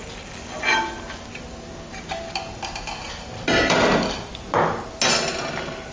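Kitchen utensils being set down: a metal ladle, wooden spatula and steel strainer knocking and clinking against bowls and the counter. A light knock about a second in, then a cluster of louder clatters with short metallic ringing around four to five seconds in.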